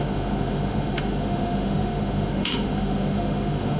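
A metal spoon clinks once against a plate about two-thirds of the way in, with a fainter tick a second in, over a steady background hum.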